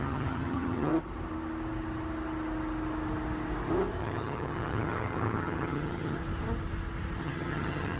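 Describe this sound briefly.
Lamborghini Gallardo's V10 engine running at highway cruising speed, heard from inside the cabin with road and tyre noise.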